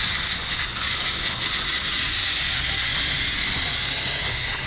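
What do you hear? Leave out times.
Battery-powered Tomy James toy train running on plastic track: its small electric motor and gears make a steady high whine whose pitch wavers slightly.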